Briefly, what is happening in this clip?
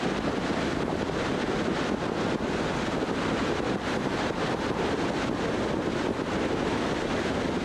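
Steady rushing road and wind noise of a car driving at highway speed: tyres on the pavement and air rushing past, even and unchanging throughout.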